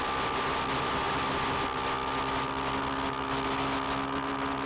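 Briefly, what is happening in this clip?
Vehicle engine running loud and steady while driving on a gravel road.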